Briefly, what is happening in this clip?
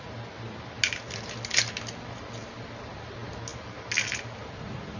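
Small plastic toy pieces clicking and tapping against each other and the tabletop as they are handled and set down.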